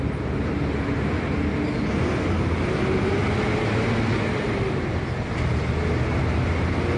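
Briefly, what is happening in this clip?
KSRTC bus's diesel engine and road noise, heard from inside the cab beside the driver: a steady low rumble, with an engine note that rises and falls as the bus works down the winding hill road.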